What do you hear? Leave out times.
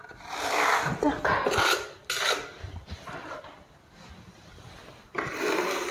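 Steel plastering float scraping across gypsum plaster on a wall, smoothing it level.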